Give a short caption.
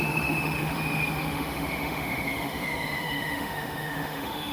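Front-loading washing machine on a spin: the motor's high whine holds steady.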